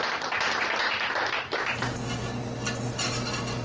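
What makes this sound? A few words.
applause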